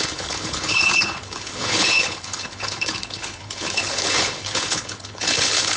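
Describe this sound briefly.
A glass bowl set down on a wooden board.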